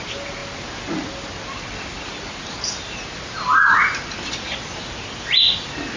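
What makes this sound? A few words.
puppy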